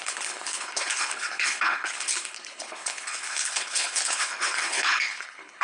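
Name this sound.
bread knife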